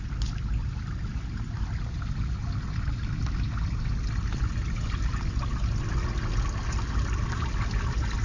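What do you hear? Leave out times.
Water trickling and dribbling at a roadside storm drain choked with wet leaves, over a steady low rumble.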